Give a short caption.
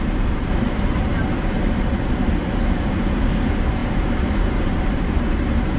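Steady tyre and engine noise heard inside the cab of a Chevrolet Silverado pickup truck as it drives.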